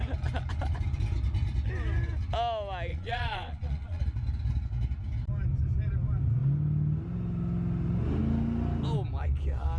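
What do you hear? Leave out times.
Car engine with a valved performance exhaust pulling hard.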